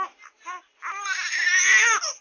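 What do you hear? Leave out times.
Baby crying.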